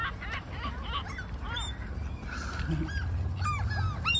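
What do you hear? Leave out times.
A flock of gulls calling.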